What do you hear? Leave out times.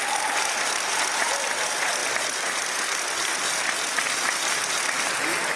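Arena audience applauding.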